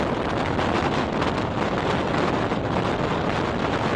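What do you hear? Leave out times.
Wind rushing over a microphone held out of a moving passenger train's window, mixed with the steady rumble of the train running along the track.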